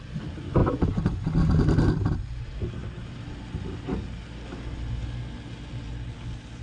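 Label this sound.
cooking sizzle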